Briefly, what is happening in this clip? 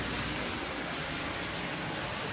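Steady rushing outdoor background noise with no clear single source.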